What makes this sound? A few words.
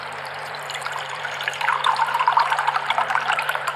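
water pouring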